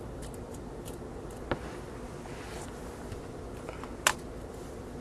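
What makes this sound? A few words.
phone frame clips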